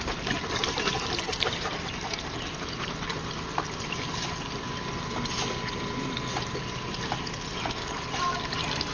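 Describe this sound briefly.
Small garden pond fountain: water trickling and splashing steadily into the pond.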